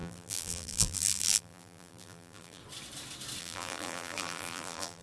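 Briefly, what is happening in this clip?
A foil-wrapped cake tin is set down into a metal baking tray with a knock and a crackle of foil.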